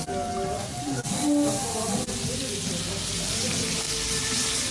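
Meat frying in hot fat in small pans: an even, hissing sizzle that grows stronger about two seconds in.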